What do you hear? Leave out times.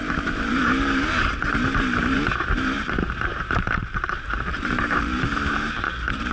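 Dirt bike engine running as it is ridden over a rough singletrack trail, its pitch rising and falling again and again with the throttle. Wind and bumps jolt the microphone throughout.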